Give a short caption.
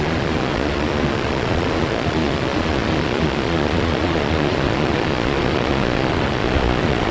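Steady rush of river water pouring over a low weir.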